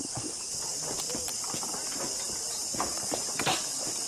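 Footsteps knocking on the planks of a rope suspension canopy walkway, with scattered knocks and a sharper one near the end. Under them runs a steady high insect drone from the rainforest.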